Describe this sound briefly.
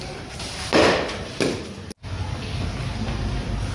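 Cricket being played: about five sharp knocks with a short echo, from bat hitting ball and the ball striking hard surfaces.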